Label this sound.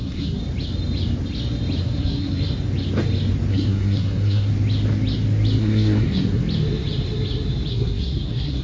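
animal call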